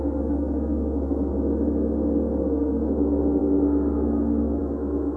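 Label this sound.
gong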